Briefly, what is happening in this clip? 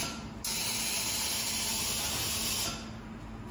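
Espresso machine steam wand purging.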